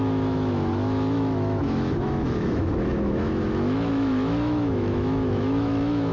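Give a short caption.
Wingless 410 sprint car's 410-cubic-inch V8 heard from on board at racing speed on a dirt oval, its pitch rising and falling several times as it laps the track.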